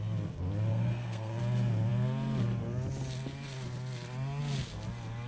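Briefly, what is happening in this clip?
Two-stroke gas string trimmer running near full throttle.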